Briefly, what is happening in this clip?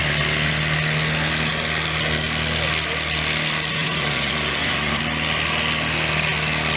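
Older tractor's diesel engine running hard at steady revs under heavy load, dragging a weight-transfer pulling sled.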